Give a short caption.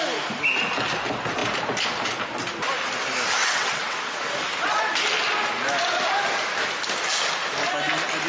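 Ice hockey scrimmage: players' shouts and calls over the scrape of skate blades on ice, with many sharp clacks of sticks on the puck and thuds of the puck against the boards.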